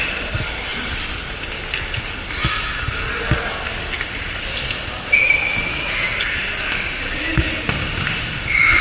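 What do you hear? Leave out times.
Futsal being played on an indoor wooden court: the ball being struck, giving several sharp knocks, amid short high shoe squeaks on the floor and players calling out.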